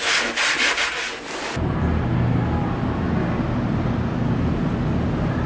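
Brief rustling and shuffling while boots are pulled on. From about two seconds in this gives way suddenly to a steady, muffled low rumble.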